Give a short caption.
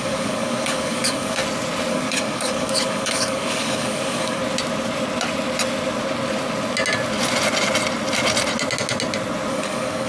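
Ground meat and vegetables sizzling in a steel frying pan over forge coals.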